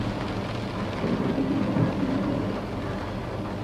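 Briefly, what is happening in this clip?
Heavy rain falling on a truck's windshield and body, heard from inside the cab while driving, with the engine's low steady hum and tyres hissing on the wet road.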